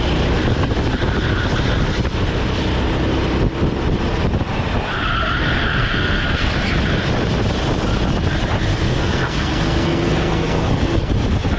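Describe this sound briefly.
Rental kart's Honda GX390 single-cylinder engine running hard, heard onboard.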